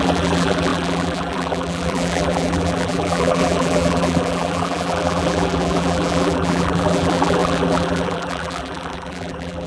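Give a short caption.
Surf breaking and washing up a dark gravel beach.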